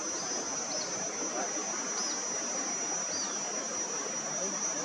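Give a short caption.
Steady high-pitched drone of insects.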